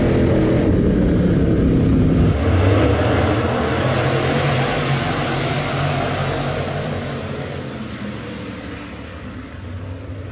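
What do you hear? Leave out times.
A dirt late model race car's V8 engine running, heard from inside the cockpit.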